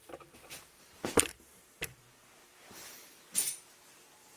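A few sharp metal clinks and knocks from a tap and its T-handle being worked in a freshly threaded hole in a cast iron bead roller frame, the loudest about one and a half seconds in, with a short scrape later on.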